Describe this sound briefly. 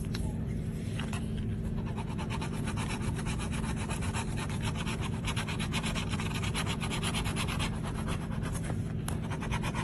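Metal scratcher tool scraping the latex coating off a scratch-off lottery ticket in rapid short strokes, a faint continuous rasp that pauses briefly a couple of times.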